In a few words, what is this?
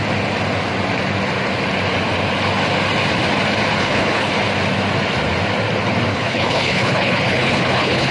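ocean waves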